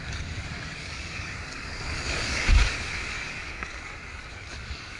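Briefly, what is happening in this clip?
River whitewater rushing around a kayak as it is paddled through rapids, with scattered splashes.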